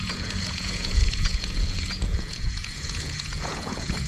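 Wind rumbling on the microphone, with a few faint clicks of handling and a thin steady high whine over it.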